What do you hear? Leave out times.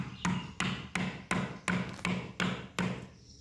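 A soft-faced mallet repeatedly tapping a socket drift to drive a new seal into the bore of a Yamaha MX King 150's aluminium water pump housing.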